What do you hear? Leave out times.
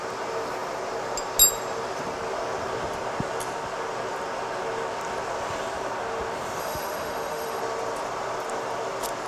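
A steady machine hum in the shop, with a few sharp metallic clinks as a steel feeler gauge and hands work against the boring bar in the cylinder bore.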